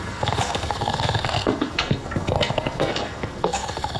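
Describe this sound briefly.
A man snoring loudly in bed.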